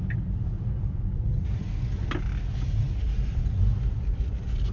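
Low, steady tyre and road rumble of a Tesla Model 3 Performance electric car rolling slowly, heard from inside the car. There is a faint tick near the start and a single sharp click a little over two seconds in.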